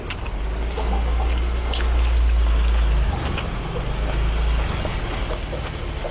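Mouth sounds of eating by hand: small wet clicks and smacks while chewing. A low rumble runs underneath and swells in the middle.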